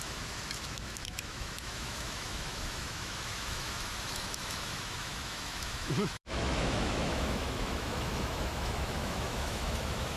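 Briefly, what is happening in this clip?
Steady rush of a waterfall close by, an even hiss of falling water with a few faint clicks.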